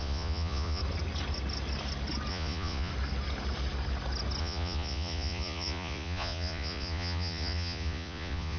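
Outdoor ambience of wind rumbling on the microphone, with an insect chirping fast and regularly, about five pulses a second, in three stretches, over a steady high insect hiss.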